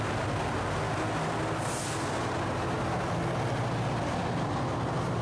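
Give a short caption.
NJ Transit trains at a station platform: a locomotive running close by.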